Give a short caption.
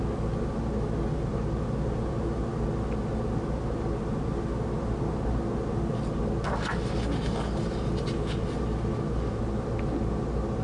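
Steady room hum at several fixed pitches, with a few brief rustles and clicks from a vinyl record's sleeves being handled.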